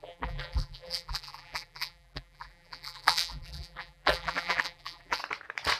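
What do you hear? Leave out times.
Plastic toy figures being picked up and handled by hand, rustling and crinkling in irregular short bursts.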